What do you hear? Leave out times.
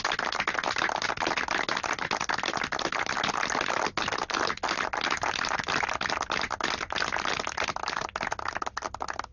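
A group of people clapping their hands: a dense, steady patter of many claps.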